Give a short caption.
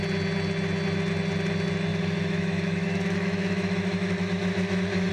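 Drone's motors and propellers whirring steadily in flight: a constant, even-pitched hum.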